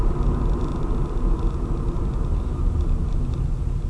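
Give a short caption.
Steady low rumble of a car driving at road speed, heard from inside the cabin: tyre and engine noise at an even level.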